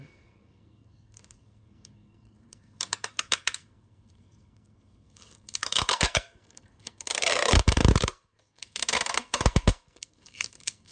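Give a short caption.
Clear packing tape peeled off its roll in several pulls.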